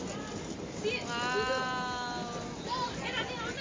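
People's voices over a steady background hum of a busy indoor market. About a second in, a voice holds one long note for about a second and a half.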